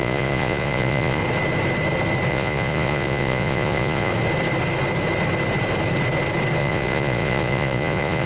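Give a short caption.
Steady drone of a helicopter's engines and rotor heard from on board, with a constant high whine over it.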